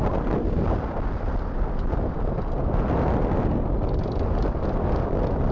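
Strong sea wind buffeting the microphone: a loud, steady rumble that covers everything else.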